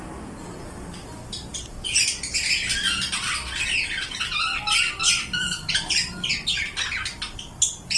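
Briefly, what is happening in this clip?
Pet budgerigar chattering.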